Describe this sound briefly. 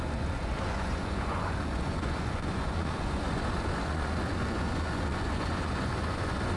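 Motorcycle on the move along a highway: a steady rush of wind on the microphone over the engine and road noise.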